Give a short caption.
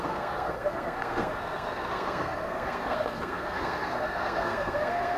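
Electric motor and gear drivetrain of scale RC crawler trucks whining, the pitch wavering up and down as the throttle changes, with a few faint ticks.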